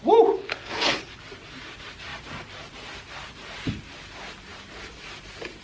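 A man clears his throat and coughs in the first second or so, his throat caught by the strong leather cleaner's fumes. A microfibre towel then rubs faintly and steadily on a leather door panel.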